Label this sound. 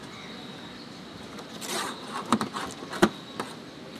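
scissors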